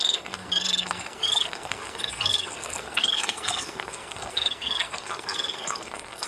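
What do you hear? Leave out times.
African wild dogs twittering.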